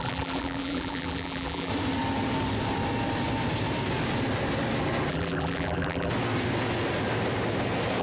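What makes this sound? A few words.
freight train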